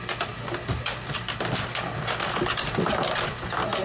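Irregular light clicks and ticks, several a second, over a faint low steady hum.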